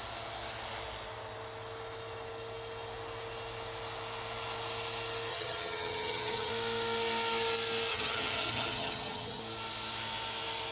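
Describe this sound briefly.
Align T-Rex 450 Pro electric RC helicopter in flight: the steady high whine of its electric motor and drive gears with the buzz of the spinning rotor blades, swelling and fading in loudness several times as it flies about.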